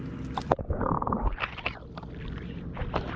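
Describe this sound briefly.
Steady wind rumble on the microphone.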